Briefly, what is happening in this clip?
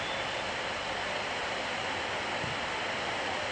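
Steady rushing outdoor background noise with no clear source.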